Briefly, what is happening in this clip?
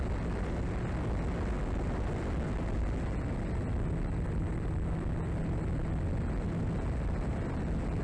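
Model airplane's electric motor and propeller in flight, heard through steady wind rush over a tail-mounted action camera's microphone. A low propeller hum fades and returns a few times as the throttle changes, over a thin, steady high whine.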